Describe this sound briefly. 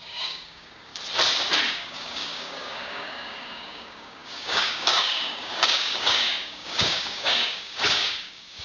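Karate gi sleeves and jacket snapping sharply with fast strikes and blocks during a kata.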